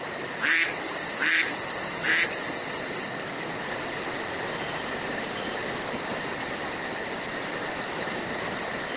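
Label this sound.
duck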